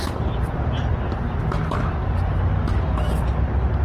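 Tennis ball being hit and bouncing during a rally on a hard court: four sharp knocks, one just after the start, a close pair about a second and a half later, and one near three seconds in, over a steady low rumble.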